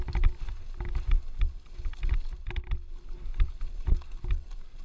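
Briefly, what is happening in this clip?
Mountain bike descending a rough dirt trail, heard from a helmet-mounted camera: continuous rattling and knocking of the bike over roots and rocks, with heavy wind rumble on the microphone.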